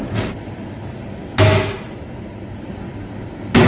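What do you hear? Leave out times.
Wooden upper kitchen cabinet doors being opened and shut: a few light knocks.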